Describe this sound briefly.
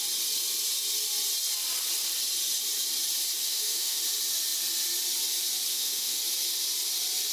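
Dr Bender high-frequency electric diamond-blade saw cutting into heavily reinforced concrete: a steady, loud, high-pitched grinding that runs without a break. Sparks show the blade cutting through the steel reinforcement.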